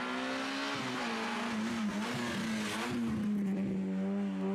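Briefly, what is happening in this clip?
Peugeot 106 rally car's engine revving up and down through a cone slalom.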